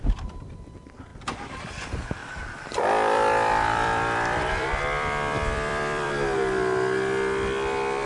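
A portable twin-piston 12-volt air compressor (MaxiTrac 300 LPM) switches on suddenly about two and a half seconds in and runs steadily while inflating a tire. Its pitch settles slightly lower after the start and dips briefly once.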